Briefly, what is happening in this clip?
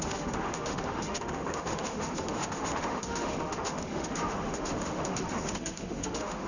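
Hooves of a pair of race bulls clattering on a paved road as they pull a flat wooden cart, with the cart's wheels rolling along.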